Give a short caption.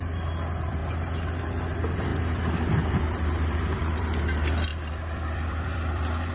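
Heavy diesel engine of a bulldozer running steadily, with a few sharp knocks.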